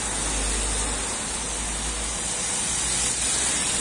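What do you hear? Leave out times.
Cars driving by on wet asphalt, their tyres hissing on the rain-soaked road, over a steady hiss. The tyre noise swells and fades a few times as cars pass.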